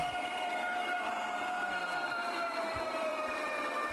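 Model electric train locomotive running on its track, its motor giving a steady whine that sinks slowly in pitch.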